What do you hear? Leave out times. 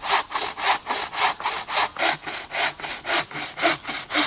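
Wood being cut with a hand saw in two long runs of steady back-and-forth strokes.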